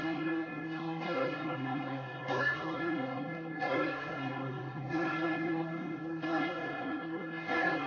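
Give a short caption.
The Martin-Luther-Kirche's church bells ringing in a steady peal.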